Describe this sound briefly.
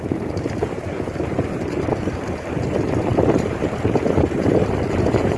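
Wind buffeting the microphone while riding a bicycle downhill: a low rumble that grows louder as speed builds.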